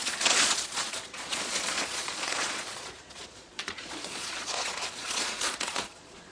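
Packing wrap crinkling and rustling as it is pulled off and handled. It comes in bouts, is loudest about half a second in, and stops about five and a half seconds in.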